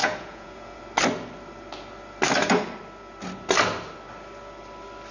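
HIGHTEX 7273 CNC automatic sewing machine between stitching runs: a series of sharp mechanical clicks and clunks, irregular and about a second apart, from its clamp and feed mechanism, over a faint steady machine hum.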